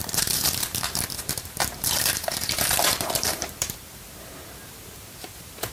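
A trading-card pack wrapper being torn open and crinkled by hand, in faint crackling rustles that are loudest around the middle and stop a little past three and a half seconds in.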